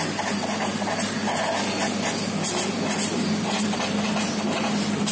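Pen writing on notebook paper: a quick run of short, irregular scratching strokes, over a faint steady low hum.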